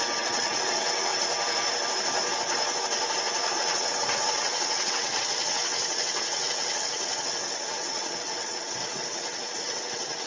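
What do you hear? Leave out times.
Band saw running and cutting through a thick wooden block: a steady motor hum under the rasp of the blade in the wood.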